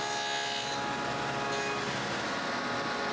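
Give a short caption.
Table saw running and cutting shallow hinge dados in the edge of a walnut box. The motor and blade hum at a steady pitch, and the cutting noise swells and fades several times as the wood is passed over the blade.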